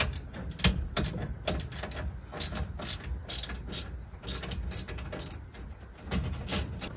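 Ratchet wrench clicking in short irregular runs, with light knocks of tools on metal, as the nuts holding a dashboard are undone.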